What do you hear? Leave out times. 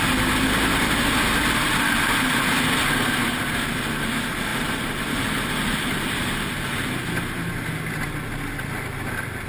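Snowmobile engine running under way, its pitch rising and falling with the throttle.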